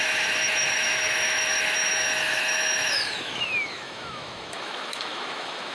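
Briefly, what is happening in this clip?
Small battery-powered inflation pump blowing up a packraft: a steady high motor whine over a rush of air.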